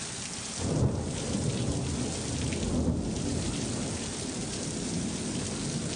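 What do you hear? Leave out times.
Monsoon thunderstorm.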